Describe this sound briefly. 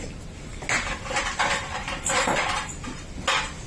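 A ceramic mixing bowl, small containers and a wooden spoon being taken out and set down on a wooden table: a string of separate knocks and clatters.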